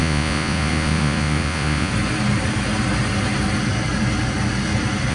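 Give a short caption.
Goodman gas furnace running in its heating cycle: the inducer draft motor and lit burners give a steady rumble with a low hum.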